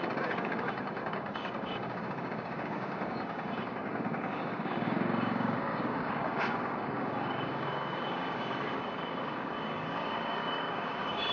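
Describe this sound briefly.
Dense city street traffic: a steady wash of engines and tyres.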